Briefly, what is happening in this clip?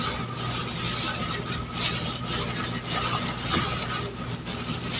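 Hands pushing a filling of chopped tomato, onion and ginger into a squid body: irregular soft rustling and handling noises, over a steady low hum.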